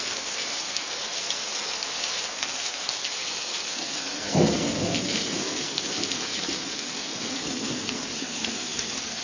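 Heavy downpour of rain hissing steadily, with a sudden low rumble of thunder about four and a half seconds in that fades over a second or two.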